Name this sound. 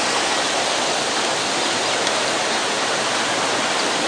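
ambient noise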